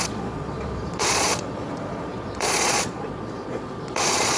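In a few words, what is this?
welding arc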